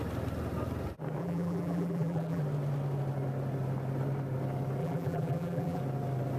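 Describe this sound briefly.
John Deere Gator utility vehicle's engine running steadily under way, heard from on board.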